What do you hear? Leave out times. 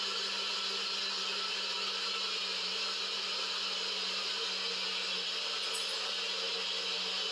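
NutriBullet personal blender blending a smoothie of fruit, spinach and coconut water. After a couple of faint clicks.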